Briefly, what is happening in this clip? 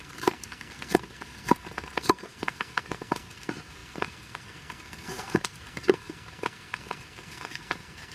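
Large knife slicing pineapple and bell peppers and knocking on a wooden cutting board. Softer cuts come first.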